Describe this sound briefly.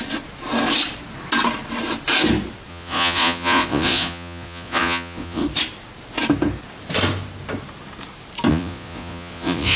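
Spreader scraping white filler paste across the rusty steel shell of an M17 helmet.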